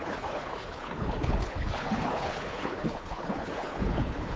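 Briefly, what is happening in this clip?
Fast river current rushing and splashing around a plastic kayak as it is paddled through choppy water, with wind rumbling on the microphone.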